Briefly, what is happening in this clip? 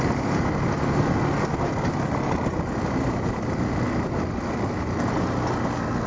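Motorcycle engine running steadily as the bike is ridden, with road noise.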